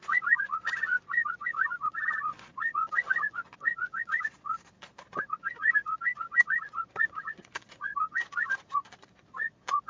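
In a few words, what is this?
whistling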